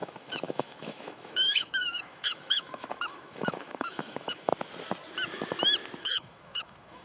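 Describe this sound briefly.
A squeaky dog toy squeaking over and over in quick, irregular runs as the whippet pup plays with it. Each squeak is short and high-pitched.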